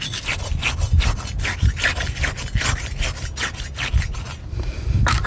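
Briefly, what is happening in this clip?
Steel hand trowel scraping and smoothing wet concrete, in many short, irregular strokes, as the concrete cap around a post's base is finished.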